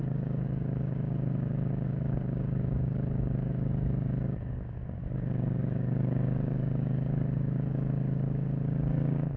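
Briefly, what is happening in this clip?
KTM 790 Duke's parallel-twin engine running under way.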